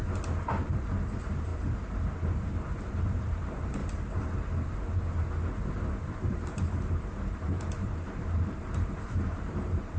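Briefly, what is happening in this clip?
Steady low background rumble with a few faint, sharp computer-mouse clicks scattered through it.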